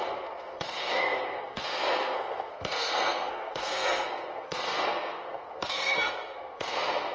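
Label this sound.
gunshots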